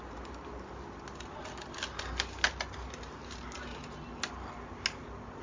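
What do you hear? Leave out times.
Chewing a mouthful of chicken burrito, with scattered sharp clicks from the mouth and from the aluminium foil wrapper being handled.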